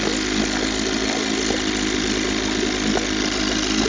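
Old Evinrude 7.5 hp two-stroke outboard motor running steadily in a test barrel, its lower unit churning the water. It is gravity-fed, running without its fuel pump.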